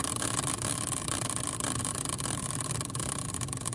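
Homemade prize wheel, a caster wheel on its metal bracket, spinning on its axle with a steady whirring rumble and rapid ticking. The ticks space out toward the end as the wheel slows down.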